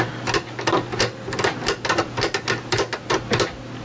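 Irregular small clicks and taps, about three or four a second, of metal and plastic parts being handled and fitted on a Tamiya 1/14 King Hauler model truck chassis, under a faint steady hum.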